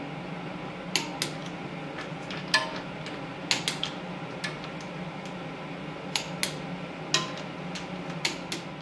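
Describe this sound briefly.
Ratchet wrench clicking in short quick runs as the timing chain cover bolts are run down and tightened.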